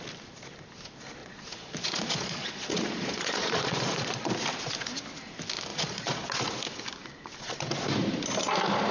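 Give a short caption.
Someone rummaging through a wooden desk: papers rustling and being shuffled, with scattered knocks and clicks of drawers and boxes being handled.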